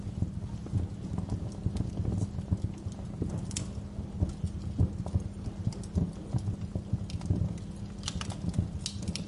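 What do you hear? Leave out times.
Wood fire crackling quietly, with irregular small snaps and a few sharper pops.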